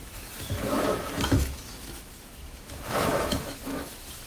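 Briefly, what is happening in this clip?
Spatula folding thick sponge-cake batter and meringue in a glass bowl: soft scraping and wet squelching sounds that swell with each fold, with a few short sharp knocks in between.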